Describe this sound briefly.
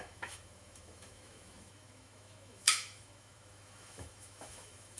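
Interior door being opened.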